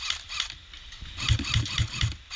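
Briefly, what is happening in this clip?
Airsoft guns firing: strings of sharp, quick cracks in several bursts, with low thumps underneath.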